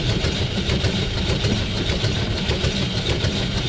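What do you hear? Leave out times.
Cab sound of the 1910 SJ E2 steam locomotive under way.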